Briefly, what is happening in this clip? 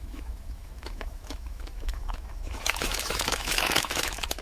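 Close-miked biting and chewing of ice-cream bars, with crunchy bites and scattered mouth clicks.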